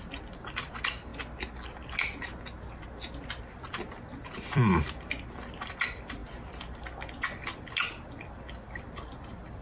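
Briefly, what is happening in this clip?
A person chewing a soft bread sandwich with mouth closed, with faint wet mouth clicks scattered throughout.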